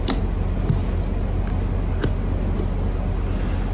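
Oracle cards being handled on a table: three light clicks spread over a few seconds, over a steady low hum.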